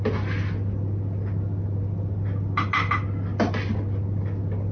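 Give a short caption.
A few light clinks of crockery and cutlery being handled.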